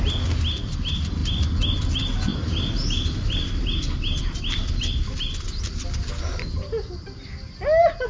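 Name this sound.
bird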